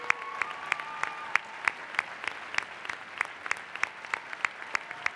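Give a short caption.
Large audience applauding.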